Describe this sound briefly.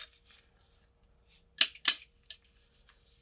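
Metal parts of a WW2 British spike bayonet's socket and locking catch being fitted together by gloved hands.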